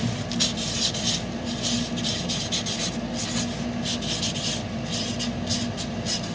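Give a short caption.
A cardboard package being handled and shifted by hand: irregular rubbing and scraping that comes and goes, over a steady low hum.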